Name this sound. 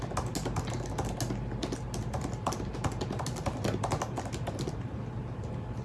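typing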